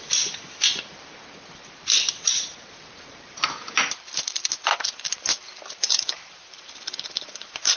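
Steel parts of a Rogers & Spencer percussion revolver being handled and fitted back together during reassembly: irregular sharp metallic clicks and light knocks, in short clusters with brief pauses between.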